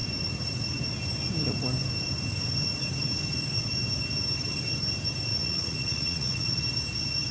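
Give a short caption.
Insects droning steadily at a high, unchanging pitch, over low background noise.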